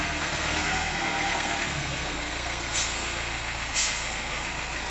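Flatbed tow truck's engine idling steadily, with two short clicks about a second apart midway through.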